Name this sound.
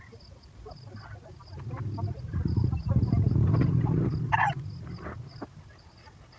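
rooster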